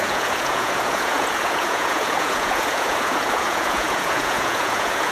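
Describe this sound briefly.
Shallow river running over rocks in a riffle: a steady rush of water.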